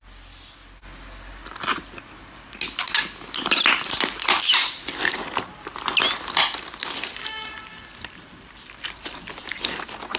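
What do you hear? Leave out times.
Hands pressing and squeezing slime.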